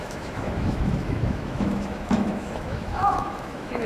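Footsteps of hard-soled shoes on brick paving, a few distinct clicks at a slow walking pace, with faint voices in the background.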